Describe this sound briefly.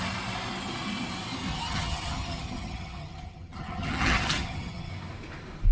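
Plastic toy car carrier truck pushed along a hardwood floor.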